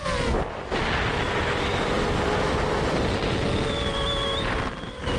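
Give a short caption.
FPV quadcopter's four brushless motors (DYS Samguk 2207 2600KV on 4S) whining through 5045 propellers, the pitch rising and falling with throttle, over wind rushing on the onboard camera's microphone.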